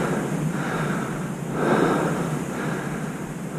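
A person breathing close to the microphone, slow in-and-out breaths, about one breath every two seconds.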